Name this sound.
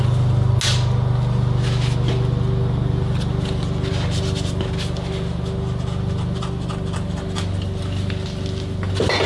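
sandpaper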